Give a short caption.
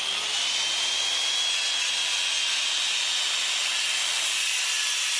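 Handheld electric circular saw running and cutting through wooden boards, its high whine dipping in pitch as the blade bites into the wood.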